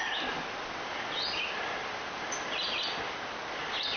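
A songbird singing a short, high chirping phrase four times, about every second and a half, over a faint steady outdoor hiss.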